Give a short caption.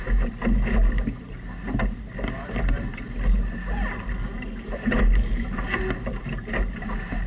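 Water slapping against the hull of a small outboard motorboat rocking in light chop, with a low, uneven rumble and a few sharp knocks from the hull.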